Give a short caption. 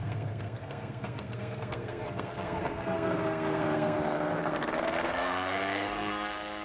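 Motor vehicle engines running on the road, with a steady low hum.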